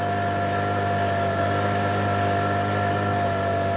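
Motorboat engine running steadily: an even hum with a steady higher tone riding over it.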